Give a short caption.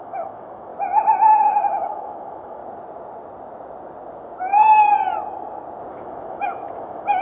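An owl hooting.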